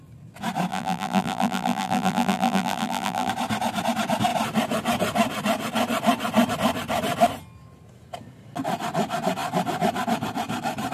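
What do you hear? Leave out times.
Light taps and clicks of a pencil and square on a wooden board while a joint is marked out.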